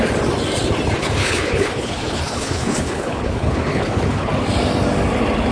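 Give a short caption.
Street traffic: motor vehicles passing steadily.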